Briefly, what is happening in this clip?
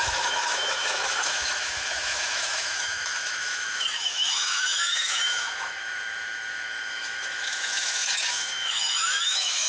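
Hydraulic pump and valves of a 1:14-scale RC Hitachi Zaxis 870 excavator whining as the boom, arm and bucket move, the pitch rising and falling with each movement. A few knocks and scrapes as the bucket digs into leaves and soil.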